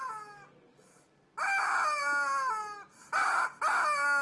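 Yellow rubber squeeze chicken squawking four times as it is squeezed, each squawk falling in pitch; the first two are long, the last two shorter and close together.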